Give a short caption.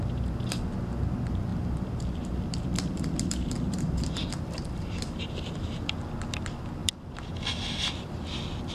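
Rabbit gnawing on the willow sticks of its willow tent: bursts of rapid small crunching clicks.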